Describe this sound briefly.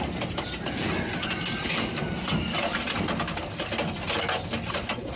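Domestic pigeons cooing in the loft, with many short clicks and knocks scattered throughout.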